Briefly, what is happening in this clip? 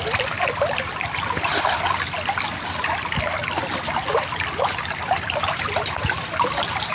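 Fast-flowing river water rushing steadily, swollen and running hard after rain, with a few sharp clicks along the way.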